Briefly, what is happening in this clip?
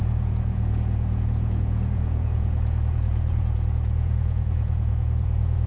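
Cessna 172 Skyhawk's piston engine and propeller running steadily, a loud low drone heard inside the cockpit.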